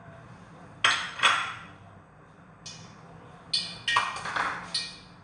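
Plates and kitchen utensils clinking and knocking on a kitchen counter: a few sharp clatters about a second in, and a quicker run of them from about three to five seconds in.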